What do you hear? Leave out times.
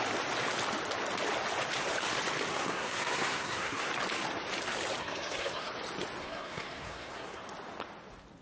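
Rushing brook water, a steady hiss that slowly grows louder.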